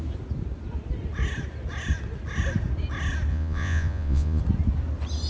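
A crow cawing five times in an even series, the short calls a little over half a second apart, over a steady low rumble.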